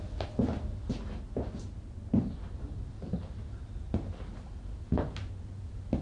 Walking quietly with rubber shoes on a hard floor.